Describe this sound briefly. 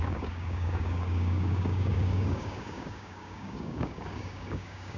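A heavy diesel vehicle's engine rumbling, swelling and easing repeatedly as it works, with a reversing alarm beeping in short runs of three or four beeps.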